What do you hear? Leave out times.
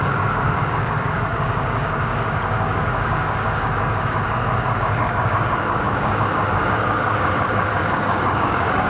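International DT466 diesel engine idling steadily.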